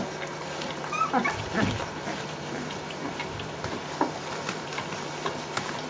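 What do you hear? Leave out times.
Two-week-old Siberian husky puppies whimpering.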